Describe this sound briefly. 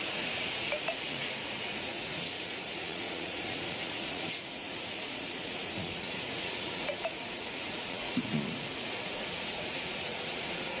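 Cashew peeling machine running with a steady, loud, hissing rush of machine noise, with a few faint light ticks.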